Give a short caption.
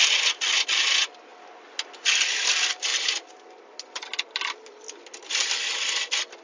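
Cordless drill boring through clamped metal pieces.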